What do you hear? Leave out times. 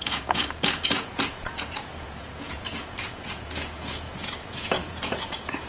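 Quick irregular metallic clicks and light rubbing as the threaded stem latch of a tikit Model T folding bike is wound in by hand.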